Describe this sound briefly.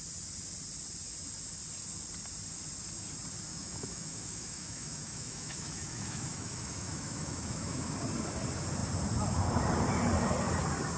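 Steady high-pitched insect drone.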